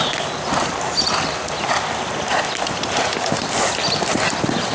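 Hoofbeats of a ridden horse moving on a sand arena: an uneven run of soft knocks and clicks.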